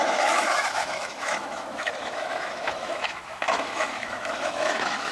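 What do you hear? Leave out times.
Skateboard wheels rolling on a paved path: a steady rolling noise that fades as the board moves away, with scattered clicks and knocks.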